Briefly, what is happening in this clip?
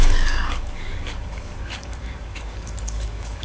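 Close-miked chewing and biting of tortellini casserole and crisp lettuce salad, with wet mouth sounds and a few sharp clicks.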